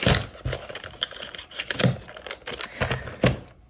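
Cardboard packaging being handled: the white case of a paint pan set slid and pushed back into its cardboard box, giving a run of rustles and sharp clicks, the loudest about a quarter second in, at about two seconds and just before the end.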